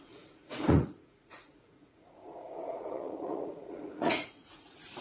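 Knocks and taps on a kitchen counter while a knife cuts a sheet of puff pastry on its paper, the loudest a dull knock about a second in. Between the knocks there is a soft scraping.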